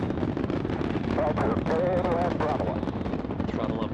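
Space Shuttle launch noise: a loud, steady rumble thick with crackling from the solid rocket boosters. A voice rises over it for about a second, a little past the middle.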